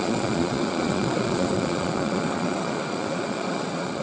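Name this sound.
jet engine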